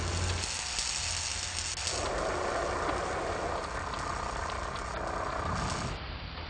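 Steady hissing, sizzling noise of sparks flying from metal being cut, turning into a fuller rushing sound like flames about two seconds in. It becomes duller near the end.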